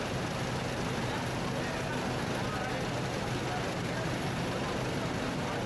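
Steady airport-apron noise: the low hum of idling airside shuttle buses under a constant thin high whine, with faint indistinct voices.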